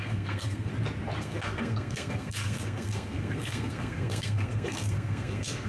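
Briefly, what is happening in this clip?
Two people eating yogurt-filled doi fuchka (puchka) with their fingers: wet chewing and irregular sharp mouth clicks, over a steady low hum.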